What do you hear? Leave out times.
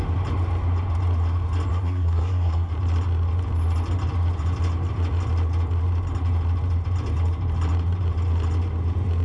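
Steady low rumble of a vehicle travelling through city traffic: engine and road noise with no let-up.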